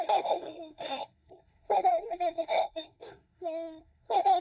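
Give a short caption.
A baby laughing hard in repeated bursts of belly laughter, about five rounds with short pauses between them.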